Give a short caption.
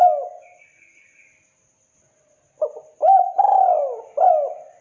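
Spotted dove cooing.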